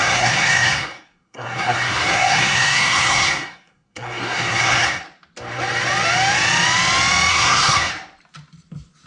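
KitchenAid food processor pulsed four times, the motor whining up in pitch on each press as the blade chops a thick dip mixture; the last pulse is the longest. A few light clicks follow near the end as the lid is handled.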